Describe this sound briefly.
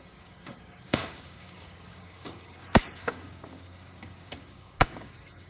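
Construction-site work: a dozen or more sharp knocks and strikes at irregular intervals.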